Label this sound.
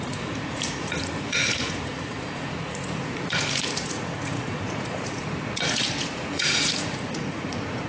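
chopsticks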